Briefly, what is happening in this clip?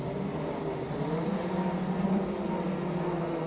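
Segway x2 off-road self-balancing scooter's electric drive whining as it is ridden, the whine rising and falling in pitch with speed over a steady rush of noise.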